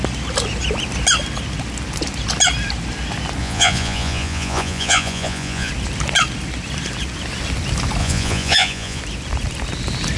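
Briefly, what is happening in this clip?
Mute swans and cygnets feeding in shallow water.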